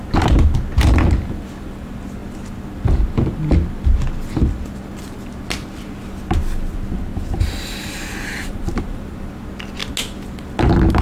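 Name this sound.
marker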